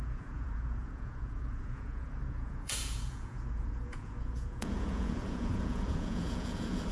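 A Sanyo wall timer switch is turned with a sharp click, and a second click about two seconds later sets the water slide's water running with a steady rush over a low hum.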